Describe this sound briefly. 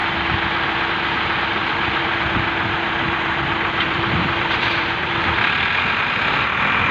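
Diesel engines of two Ford tractors, a 3610 and a 4600, running steadily under load as they haul a heavily loaded trolley.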